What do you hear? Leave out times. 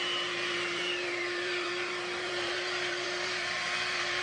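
Electric random orbital sander running steadily against a sailboat hull, with the shop vacuum on its dust-extraction hose running alongside.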